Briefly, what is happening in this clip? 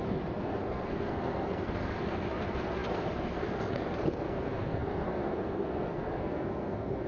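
Steady engine and road noise heard inside a moving car's cabin, with a low steady hum.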